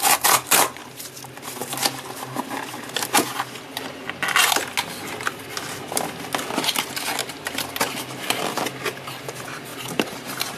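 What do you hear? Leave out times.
Cardboard box torn open along its pull-tab strip.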